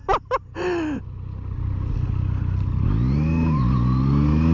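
Yamaha MT-09 three-cylinder motorcycle engine running low, then a short rev about three seconds in and a steady rise in pitch as the bike pulls away and accelerates.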